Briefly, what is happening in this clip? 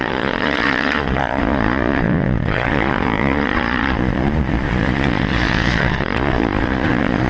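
Dirt bike engine under hard riding on a motocross track, its pitch rising and dropping again many times as the throttle opens and the gears change, heard from a helmet-mounted camera.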